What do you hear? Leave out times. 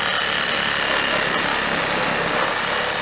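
Cordless reciprocating saw running steadily as its blade cuts through a part clamped in a bench vise.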